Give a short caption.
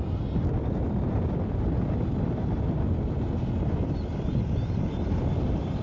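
John Deere 5310 tractor's three-cylinder diesel engine running steadily under load while pulling a spring-tine cultivator through dry soil.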